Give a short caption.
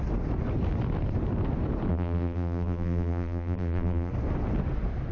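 Steady wind noise on a helmet-camera microphone as a mountain bike runs down a dirt trail at speed. The tyres rumble over dirt and small stones underneath, with a constant crackle of small knocks and rattles from the bike.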